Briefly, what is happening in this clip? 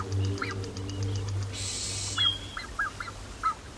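Wetland soundscape: a series of short bird calls and whistles.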